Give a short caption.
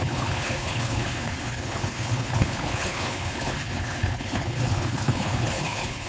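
Simple electromagnetic train (a dry-cell battery with neodymium magnets on its ends) running steadily round inside a bare copper-wire coil, a continuous mechanical running noise that starts abruptly.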